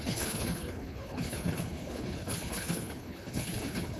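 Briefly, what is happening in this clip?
Freight train cars rolling past, their wheels clacking over rail joints in a steady, repeating rhythm over a continuous rolling rumble.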